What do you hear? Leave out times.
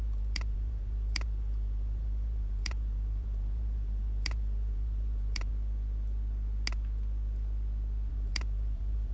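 Computer mouse clicking: about a dozen sharp single clicks at uneven intervals while vertices on a face mesh are selected and moved. A steady low electrical hum runs underneath.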